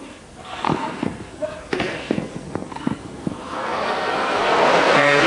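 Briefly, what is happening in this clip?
A short tennis rally on a grass court.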